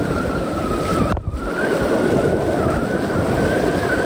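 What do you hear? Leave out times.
RC car's electric motor whining steadily at full throttle as its wheels churn through floodwater, over a dense splashing and sloshing of thrown-up water.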